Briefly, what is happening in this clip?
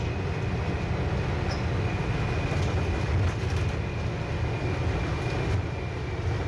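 Cabin noise of a Solaris Urbino 12 IV city bus underway: the steady low drone of its DAF MX11 six-cylinder diesel and the road, with a faint steady high whine throughout.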